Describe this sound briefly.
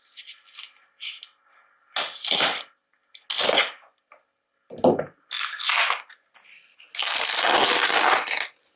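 Plastic packing tape being ripped off a cardboard box in long pulls, between shorter scrapes and knocks of the cardboard being handled, with quiet gaps between.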